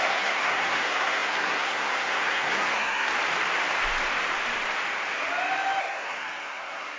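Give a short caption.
Audience in a concert hall applauding steadily.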